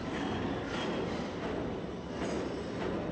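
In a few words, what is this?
subway train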